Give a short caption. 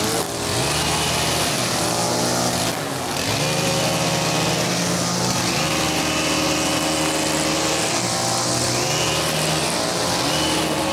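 Gas-powered pole hedge trimmer's small engine revving up and down over and over as it cuts through a hedge, falling back between bursts.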